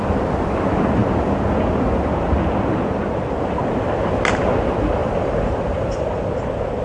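Wind buffeting the microphone, a steady low rumbling noise, with one sharp click about halfway through.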